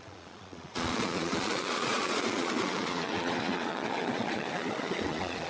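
Mountain stream rushing over rocks: a steady loud rush of water that comes in suddenly about a second in, after a faint first second.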